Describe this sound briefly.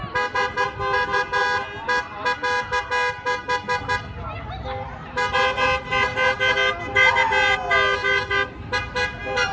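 Car horns honking from passing vehicles.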